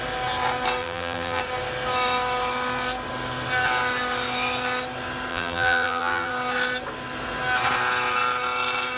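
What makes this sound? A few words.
power saw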